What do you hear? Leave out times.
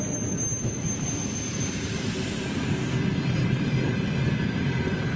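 ED9MK electric multiple unit passing at speed, its wheels and bogies making a steady, heavy rumble on the rails.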